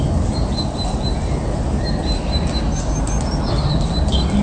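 Small birds chirping faintly in runs of short, high, repeated notes over a low steady outdoor rumble.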